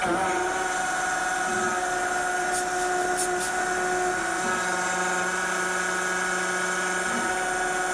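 Router CNC spindle at 10,000 rpm driving a 1/8-inch endmill through a roughing contour pass in an aluminum plate: a steady whine with cutting noise.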